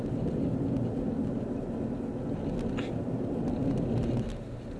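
Car engine and road noise heard from inside the cabin: a steady hum over a low rumble that drops away about four and a half seconds in.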